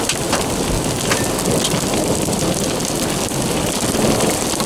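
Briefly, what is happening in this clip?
Hail and rain falling on an asphalt road and the grass beside it: a steady hiss of rain with many small, sharp ticks of hailstones striking.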